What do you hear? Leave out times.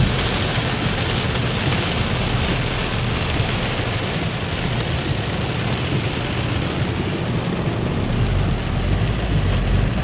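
Torrential rain pelting a car's roof and windscreen, heard from inside the moving car.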